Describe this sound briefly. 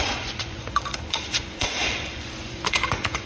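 A few sharp metal taps, spaced unevenly, from a hammer striking a 10 mm socket held on a valve spring retainer of a BMW 535i cylinder head, to knock the valve keepers loose, with lighter metallic clicks between.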